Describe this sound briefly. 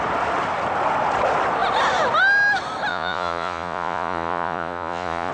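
Film soundtrack of a stormy sea: a steady rush of breaking waves and surf.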